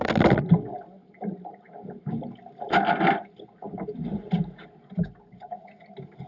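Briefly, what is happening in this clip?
Irregular bursts of water splashing, with knocks and scrapes against a fibreglass boat hull, as a gaffed yellowfin tuna is hauled over the gunwale onto the deck.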